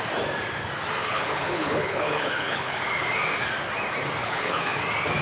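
Several electric RC off-road racing buggies running laps, their motors giving a whine that glides up and down in pitch as they accelerate and slow, over a steady background hubbub.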